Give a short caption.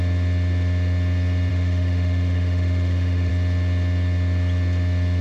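Egg incubator running: a steady low electrical hum with many overtones, unchanging throughout.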